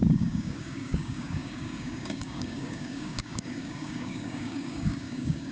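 Black & Decker portable air conditioner running with a steady low hum, with a few faint ticks in the middle.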